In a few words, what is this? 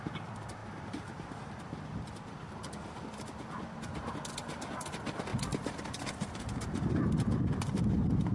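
horse hooves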